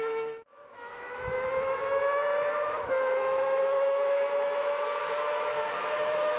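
Honda CBX1000's air-cooled inline-six engine revving hard with a high, steady whine. It cuts out briefly just under a second in, returns climbing in pitch, steps down slightly about three seconds in, then climbs again.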